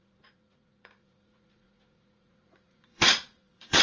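Gas airsoft pistol, an FNX-45 Tactical, firing two sharp shots about three-quarters of a second apart near the end.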